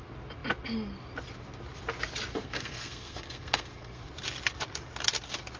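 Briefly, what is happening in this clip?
Large glossy paper posters rustling and crinkling as they are handled and flipped.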